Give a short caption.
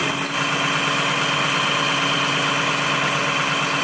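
Fire engine engines running steadily at the fire scene, a constant engine hum with steady tones.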